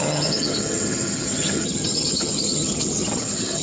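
Crickets chirping: a steady high drone with a short trill that repeats every couple of seconds.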